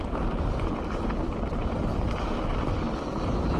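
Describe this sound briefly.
Wind rushing over the action camera's microphone while a Canyon Torque CF 9 mountain bike rolls fast down a dirt flow trail, its tyres and frame rattling over the bumps.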